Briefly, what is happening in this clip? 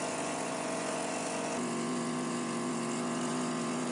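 De'Longhi Magnifica Evo bean-to-cup coffee machine brewing a cappuccino.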